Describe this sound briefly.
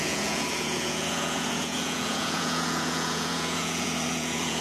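Heavy-equipment diesel engine running steadily, its pitch shifting slightly now and then.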